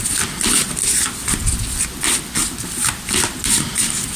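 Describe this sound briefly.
A deck of tarot cards being shuffled by hand.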